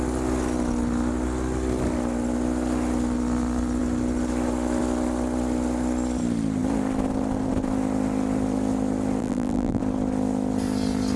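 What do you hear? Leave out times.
Yamaha WR125's single-cylinder four-stroke engine with an Akrapovic exhaust, heard while riding.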